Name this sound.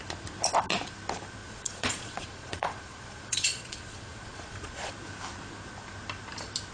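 object handling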